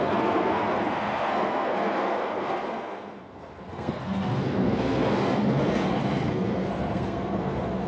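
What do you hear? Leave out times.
Interior noise of a London Underground Central line 1992 stock train running at speed: a loud, steady rumble of wheels on rail and traction equipment.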